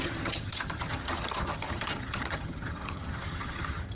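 Crinkling and rustling of a diamond painting canvas's parchment-paper cover sheet as it is smoothed flat by hand, with scattered sharp crackles that thin out past the middle.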